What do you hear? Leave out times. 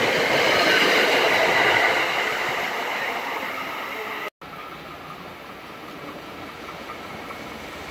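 Passenger train rolling past close by at a station: locomotive and coaches with wheel clatter and steady squealing tones.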